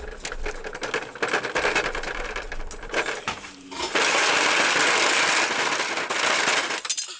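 Kitchen knife stabbing and sawing through a pumpkin's rind and flesh, a dense run of crunching and cracking. From about four seconds in, a steadier harsh scraping noise takes over and stops just before the end.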